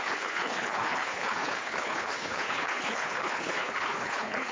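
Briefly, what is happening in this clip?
Audience applauding steadily.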